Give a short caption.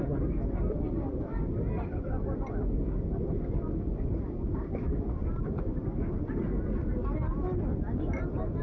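Indistinct background voices over a steady low rumble.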